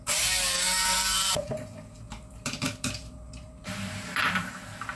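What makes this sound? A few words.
immersion blender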